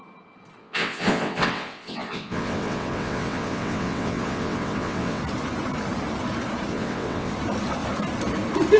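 Steady rush of water running into a bathtub. Near the end, short high rising-and-falling cries and splashing as a kitten falls into the water.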